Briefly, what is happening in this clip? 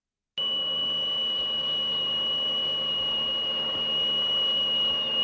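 Boatswain's call (bosun's pipe) being piped.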